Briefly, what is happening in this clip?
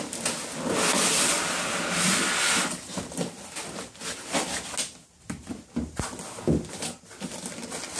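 Unpacking: a cardboard box and foam packing blocks scraping and rustling as the plastic-bagged unit is slid out.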